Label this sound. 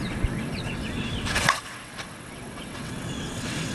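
softball bat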